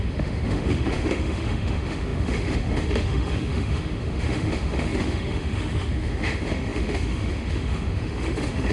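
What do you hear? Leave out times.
Freight train's cars (tank cars, covered hoppers, a coil car and gondolas) rolling past close by: a steady rumble of steel wheels on rail with a running clickety-clack over the rail joints.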